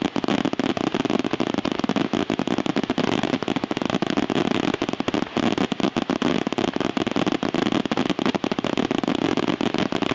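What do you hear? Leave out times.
Aerial fireworks display: a dense barrage of shells bursting and crackling.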